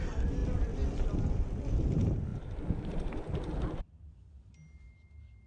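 Wind buffeting an action camera's microphone while riding a bicycle down a street, a loud steady rush with low rumble. It cuts off abruptly a little after three and a half seconds in to a quiet vehicle cab, where a faint steady high tone starts about a second later.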